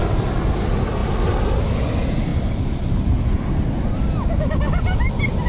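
Ocean surf breaking and washing up a sandy beach, with wind buffeting the microphone. A few faint, short high-pitched sounds come near the end.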